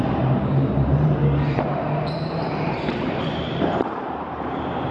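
A few sharp ball strikes echoing in a large indoor sports hall, the clearest about three and a half seconds in, over a steady low hum and the hall's reverberant background.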